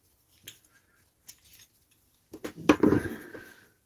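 Light clicks and rubbing of small diecast model parts handled on a bench, then a louder scrape about three seconds in as a melted part is worked loose from the model.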